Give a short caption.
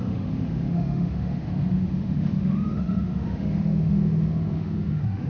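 A motor vehicle engine running, a steady low rumble, with a few faint short high glides over it.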